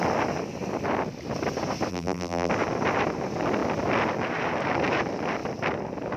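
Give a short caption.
Small sea waves breaking and washing over a shallow, weed-covered rock shelf, a steady rush of splashing and fizzing water, with wind buffeting the microphone.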